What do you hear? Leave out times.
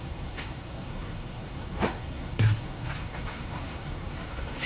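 A few scattered soft knocks and taps from toys being handled and a person shifting on a bed, over quiet room hiss.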